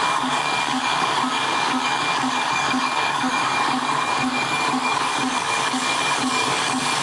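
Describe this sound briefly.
Electromagnetic fields of computer equipment and monitors heard through a small stereo loop antenna: a dense electrical buzz and whine.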